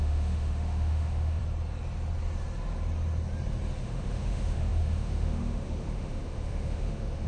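Steady low engine drone and road noise of a vehicle driving, heard from inside its cab.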